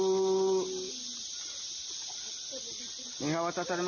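A voice holding one long, steady chanted note that ends about a second in, followed by faint hiss until speech begins near the end.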